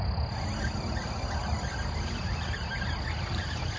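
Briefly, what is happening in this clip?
Lakeside ambience: a steady cricket drone over a low rumble.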